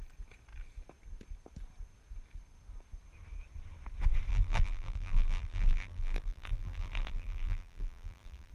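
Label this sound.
footsteps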